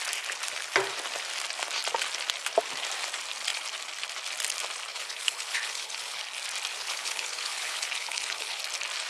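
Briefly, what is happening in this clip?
Milky white sauce bubbling and sizzling in a cast-iron skillet on a wood stove, stirred with a wooden spoon that scrapes and knocks against the pan as the sauce thickens.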